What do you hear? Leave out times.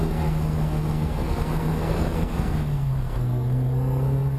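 Sports car engine running under load, heard from inside the cabin.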